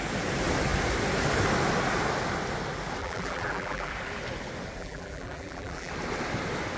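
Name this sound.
surf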